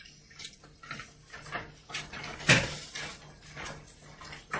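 A string of soft knocks and rustles about every half second, the loudest a duller knock near the middle.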